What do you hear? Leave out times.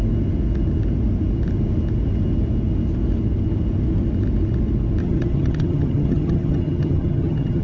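Boeing 737-300's CFM56-3 turbofans at takeoff thrust, heard from a cabin window seat over the wing: a loud, steady rumble with a thin steady whine on top and occasional light knocks, through the takeoff roll and lift-off.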